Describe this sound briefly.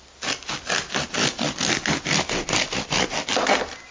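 Serrated bread knife sawing through a crusty round loaf on a wooden cutting board.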